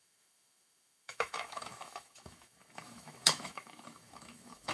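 Handheld die-cutting machine rolled over a stack of clear acrylic cutting plates, with irregular plastic clattering and clicking; it starts about a second in, with a sharp click about three seconds in.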